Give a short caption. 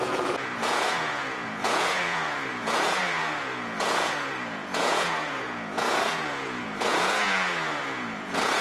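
Two-stroke Suzuki racing motorcycle engines being revved on paddock stands, their pitch rising and falling.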